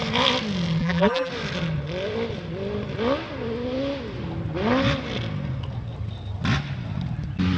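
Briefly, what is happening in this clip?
Dirt bike engine revving.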